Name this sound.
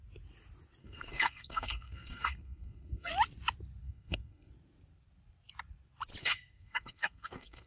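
monkey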